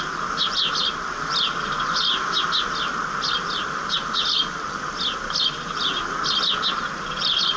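Birds chirping: many short, high chirps that fall in pitch, often in quick twos and threes, over a steady faint hiss. Near the end there is a knock as the camera is handled.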